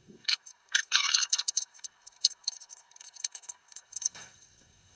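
Torque wrench ratcheting and clicking as the small oil pan bolts are tightened to 9 Nm, in an irregular run of sharp clicks with a quick flurry about a second in.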